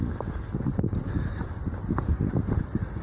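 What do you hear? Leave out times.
Footsteps through deep fresh snow, a few irregular soft crunches, with wind rumbling on the microphone.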